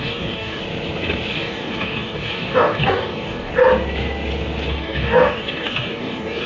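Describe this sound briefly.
A dog in a kennel barking in short single barks.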